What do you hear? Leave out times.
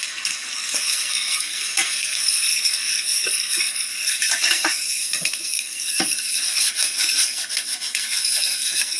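Minced garlic sizzling in melted butter and olive oil in a frying pan, with a utensil tapping and scraping the pan as it is stirred.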